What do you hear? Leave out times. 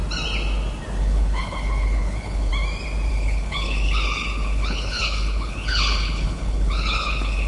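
Peregrine falcon chicks food-begging with quick bursts of short, high, rising cheeps as they are fed, over a steady low hum.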